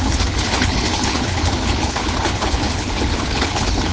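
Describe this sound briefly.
Diesel engine of a rail-mounted ballast sweeping machine running steadily as its rotating broom sweeps ballast stones off the sleepers, with a gritty hissing rush over the engine.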